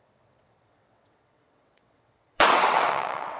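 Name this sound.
pistol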